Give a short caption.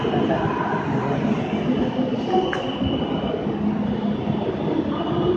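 Metro train running past the platform.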